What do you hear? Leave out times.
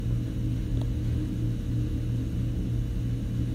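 Steady low electrical hum with no change in pitch or level; no stitching from the machine is heard.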